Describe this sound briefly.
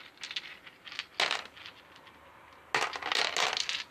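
Hard clear crystal chunks clinking and rattling against each other and a plastic tub as a hand rummages through and scoops them up.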